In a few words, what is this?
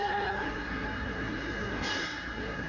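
train horn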